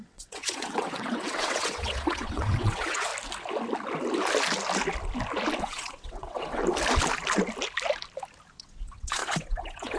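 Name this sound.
water splashing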